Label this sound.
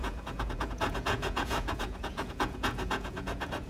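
pencil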